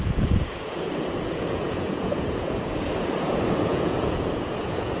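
Sea surf washing over shore rocks, a steady rush, with a brief low rumble of wind on the microphone at the start.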